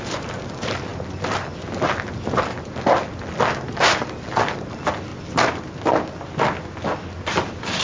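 Footsteps of people walking on a packed dirt yard, an even pace of about two steps a second.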